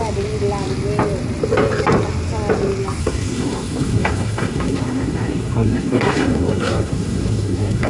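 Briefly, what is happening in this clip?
Metal spoon scraping and clanking against a round steel griddle pan, over the steady sizzle of rabbit meat and onions frying on it, as the food is stirred and turned several times.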